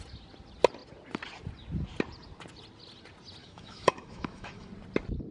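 Tennis ball struck by a racket in a rally on a hard court: sharp pops, the loudest about half a second in and about three and a half seconds in, the second an overhead. Fainter knocks fall between them.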